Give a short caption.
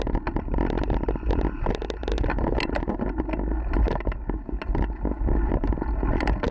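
Mountain bike ridden fast down a dirt trail, heard from the bike itself: a constant low rumble of wind on the microphone and tyres on dirt, with dense, irregular rattling and knocking of the bike and camera mount over bumps and roots.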